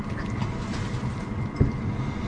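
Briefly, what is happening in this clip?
Kitchen knife and utensils knocking and clinking against a cutting board and dishes while a softshell turtle is butchered: scattered sharp knocks.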